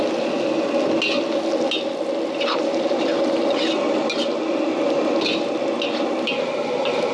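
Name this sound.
frying food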